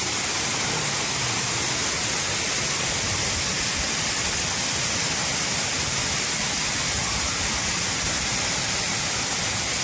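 Steady, even rushing of a waterfall.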